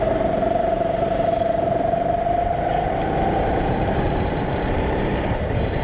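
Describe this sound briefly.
Go-kart engine running at speed, heard from onboard. Its pitch rises and falls several times over a steady low rumble.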